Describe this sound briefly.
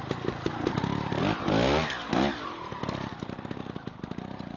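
Trials motorcycle engine ticking over at a low, pulsing idle, with short, sharp throttle blips that rise and drop straight back.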